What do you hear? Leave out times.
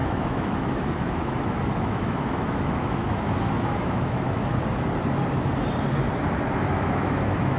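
Steady road-traffic noise: a continuous rumble of passing and idling motor vehicles on the street.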